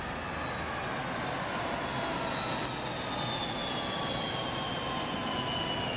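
Jet aircraft engine noise: a steady rush with a high whine that slowly falls in pitch.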